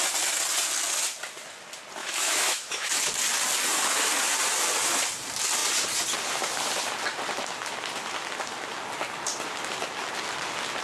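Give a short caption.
Rain falling steadily on an inflatable air tent's fabric and clear vinyl windows.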